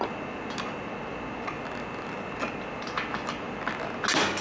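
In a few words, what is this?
cotter pin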